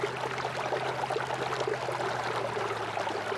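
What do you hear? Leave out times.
Shallow stream running over a pebble bed.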